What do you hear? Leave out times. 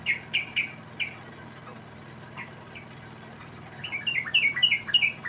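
Sooty-headed bulbul chirping at the nest.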